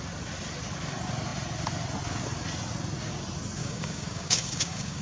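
Steady low outdoor background rumble with a few small sharp clicks, one louder click about three-quarters of the way through.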